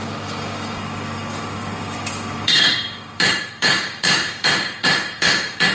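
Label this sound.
hammer on anvil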